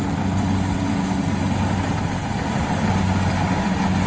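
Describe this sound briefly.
Kubota crawler rice combine harvester running steadily while it cuts and threshes rice: a continuous diesel engine drone under load with the mechanical clatter of the working header and thresher.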